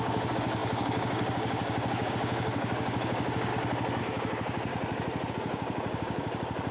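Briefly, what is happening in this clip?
Fowler VF crawler tractor's single-cylinder two-stroke diesel running steadily under load with an even, rapid firing beat as it tows a ring roller.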